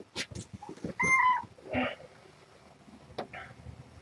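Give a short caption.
A cat meowing.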